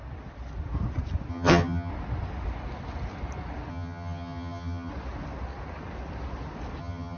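Audi A3 Sportback hatchback tailgate being shut: one loud slam about one and a half seconds in, just after a brief rustle of it being pulled down. A steady low background rumble runs throughout.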